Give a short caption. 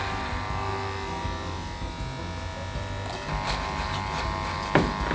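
Electric hair clippers running with a steady buzz as they cut a mannequin head's hair.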